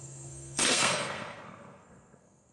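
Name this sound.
revolver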